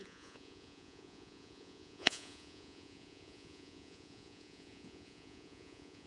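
A golf club striking a ball in a single sharp crack about two seconds in, over a faint low steady hum.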